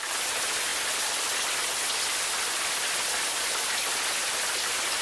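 Loud, steady static hiss that fades in over the first fraction of a second and then holds without change.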